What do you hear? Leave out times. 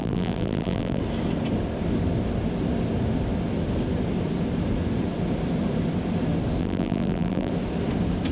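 Steady flight-deck noise of a Boeing 737 MAX in descent on approach: an even rush of air with a low hum beneath.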